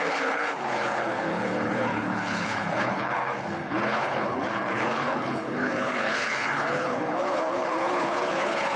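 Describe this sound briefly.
A single dirt-track modified race car's V8 engine running hard around the oval. Its pitch drops as it comes off the throttle into the turns and climbs again as it accelerates down the straights.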